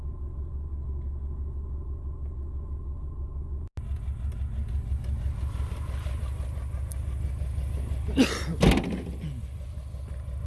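A vehicle driving on a dirt road, heard from inside the cabin: a steady low rumble of engine and tyres. The sound drops out for a moment about four seconds in, and a short loud falling sound comes about eight and a half seconds in.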